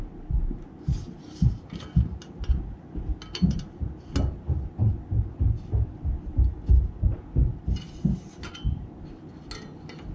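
Hand fluting pliers squeezed again and again on the thin aluminium flanges of an RV-10 stabilizer rib, crimping flutes to take the bow out of it: a run of dull thuds, two or three a second, with sharper metallic clicks and rattles of the rib now and then.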